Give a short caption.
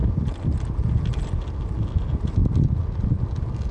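Wind buffeting the microphone of a camera moving along a road: an uneven low rumble that swells and dips, with scattered light clicks and rattles.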